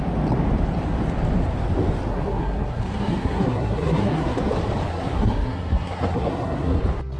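Wind buffeting the microphone with a steady low rumble, over small waves washing against a rocky shoreline. The sound drops out briefly near the end.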